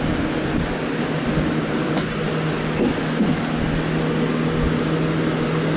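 Steady hum of an electric box fan running, with a few faint light clicks about two to three and a half seconds in.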